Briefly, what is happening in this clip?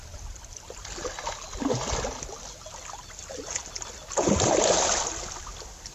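A hooked rohu thrashing at the surface close to the shore, throwing up several sudden splashes.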